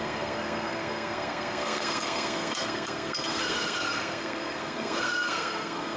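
Steady hum of a shop fan. About two and a half seconds in come a few sharp clicks and short scrapes as a hand works a bulk body filler dispenser and its mixing board.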